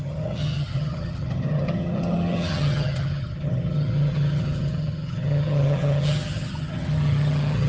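Side-by-side UTV engine revving up and dropping back three times in slow waves, as a driver works the throttle while crawling over rock.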